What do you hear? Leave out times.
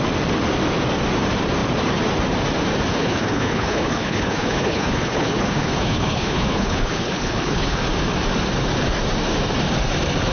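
River rapids: whitewater rushing and churning over rock ledges close by, a loud, steady roar of water.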